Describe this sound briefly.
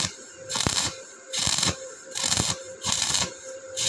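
Stick-welding arc from an Ingco 130 A inverter welder set at 120 A, burning a 2 mm electrode on a steel plate.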